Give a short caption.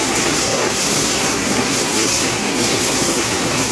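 Automatic cartoning and collating line running.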